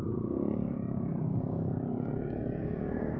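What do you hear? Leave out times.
A Yamaha Y15ZR's engine running as the bike rides along, with wind noise on the action-camera microphone.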